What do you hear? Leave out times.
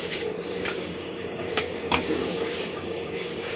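Rustling and handling noises over a steady hum.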